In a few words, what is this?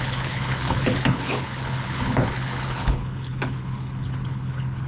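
tap water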